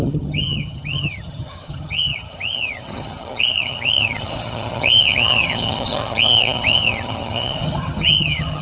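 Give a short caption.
White-crested elaenia (fío-fío) calling.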